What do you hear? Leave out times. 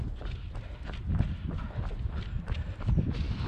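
Running footsteps on stone paving, a steady quick rhythm of footfalls picked up by a head-mounted camera, with low rumble underneath.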